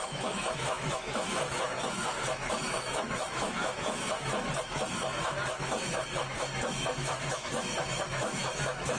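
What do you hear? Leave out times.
Kerala temple percussion ensemble (chenda melam) playing dense, rapid drumming without a break, over the noise of a large festival crowd.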